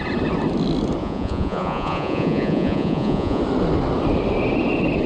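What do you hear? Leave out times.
Surf breaking on a beach, with wind buffeting the microphone.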